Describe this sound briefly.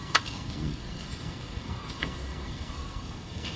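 Open-air street ambience.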